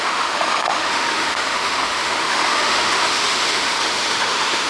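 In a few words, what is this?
car engine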